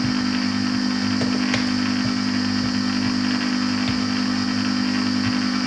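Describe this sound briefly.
Lidl electric ice cream maker's motor running empty, just switched on, before the mix is poured in. It makes a steady, even hum with a fainter high whine above it and a few faint irregular ticks.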